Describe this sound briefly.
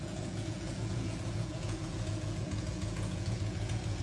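Fuel-injected Twin Cam 88 V-twin engine of a 2000 Harley-Davidson Road King Classic idling steadily.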